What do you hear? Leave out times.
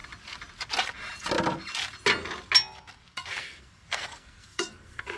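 Hand socket ratchet clicking in repeated bursts of quick strokes, with metal clinks of wrenches, as suspension bolts on a pickup's front end are turned.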